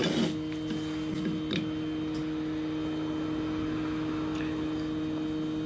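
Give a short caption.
Steady electrical hum made of several even tones.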